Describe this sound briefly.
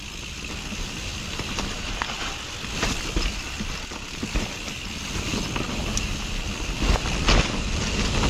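Nukeproof Mega full-suspension mountain bike descending a dirt forest trail: tyres rolling over the dirt with a low rumble of wind on the microphone, and frequent sharp clicks and knocks from the bike rattling over roots and bumps.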